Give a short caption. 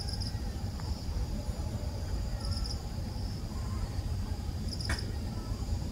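Insects, likely crickets, chirping faintly.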